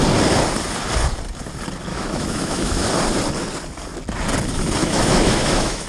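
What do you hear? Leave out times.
Skis scraping and carving over firm piste snow through a run of turns, with wind rushing on the microphone.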